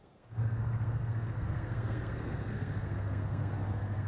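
A steady low mechanical hum with a broad rushing noise, starting about half a second in: a machine or motor running continuously.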